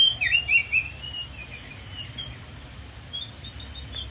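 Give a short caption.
Oriental magpie-robin singing.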